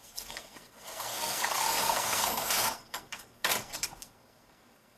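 Knitting machine carriage pushed across the needle bed in one steady swishing pass of about two seconds while knitting a short row, followed by a quick run of sharp clicks.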